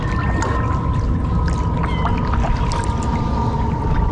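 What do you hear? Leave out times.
Kayak paddle strokes: the blade dipping and splashing, with water dripping and trickling off it between strokes, over a steady low rumble.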